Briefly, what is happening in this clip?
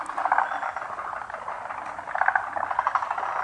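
A large chorus of frogs, many calling at once in overlapping trains of rapid pulsed croaks that swell and ease in loudness.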